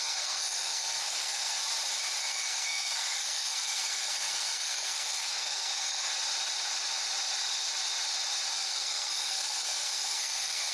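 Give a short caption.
Sawmill band saw running steadily, its blade cutting lengthwise through a plank of wood as it is pushed through. The noise is loud and unbroken, without pauses.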